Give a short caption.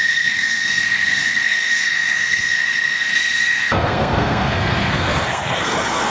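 F-16 Fighting Falcon jet engine running: a loud rushing jet noise with a steady high-pitched turbine whine.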